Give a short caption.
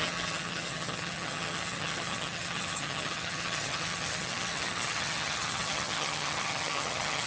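Steady road noise inside a moving vehicle on a rain-soaked road: tyre hiss on wet pavement and rain, over a low engine drone that comes and goes.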